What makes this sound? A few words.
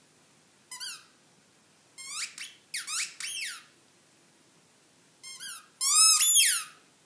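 squeaky toy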